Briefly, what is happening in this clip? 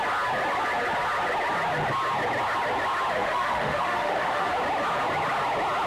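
Massed horn loudspeakers at a sound-system competition blasting a distorted, siren-like wailing sound at full volume, with almost no bass.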